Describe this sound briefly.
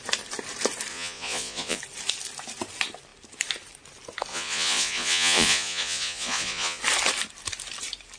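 Clear plastic wrap on a bag of dry dog food crinkling and crackling as the bag is handled.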